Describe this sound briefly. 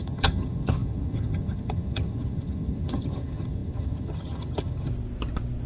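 Paper and plastic handling noises from a spiral notebook and roll sticky notes.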